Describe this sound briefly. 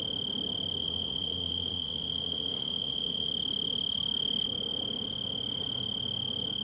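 A male tree cricket singing: a steady, unbroken high-pitched trill, made by its raised wings vibrating.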